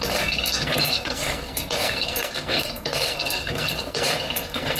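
Raw peanuts being dry-roasted in a black iron pan, turned with a wooden spatula: an irregular run of scraping and small rattling clicks as the nuts tumble over the hot metal.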